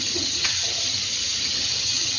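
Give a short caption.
A hand mixing fish pieces into a thick flour and spice coating in a steel bowl, under a steady hiss, with faint voices in the background.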